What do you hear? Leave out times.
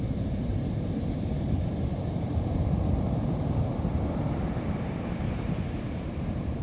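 Heavy surf breaking offshore and washing up a sandy beach in a steady rush.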